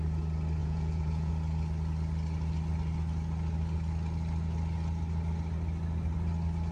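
Scania 124's inline-six diesel with a straight-through exhaust, heard from inside the cab, pulling at steady revs as the truck cruises down the road: a loud, even low drone that holds one pitch throughout.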